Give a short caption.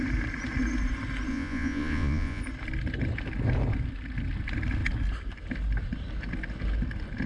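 Mountain bike riding along a dirt singletrack: a steady low rumble of wind on the microphone and tyres rolling on dirt, with scattered clicks and rattles from the bike over bumps.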